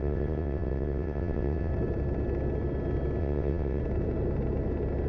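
Helicopter flying overhead: a steady low rumble with a faint, even high whine above it.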